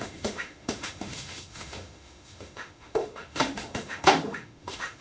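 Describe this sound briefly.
A duck and a cat scuffling on a tiled floor: irregular sharp taps and clicks, a few at a time with short quiet gaps, in a small echoing room.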